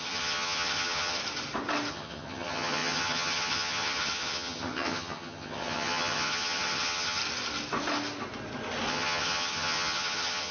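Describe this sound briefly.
Automatic chain link fence weaving machine running in steady cycles.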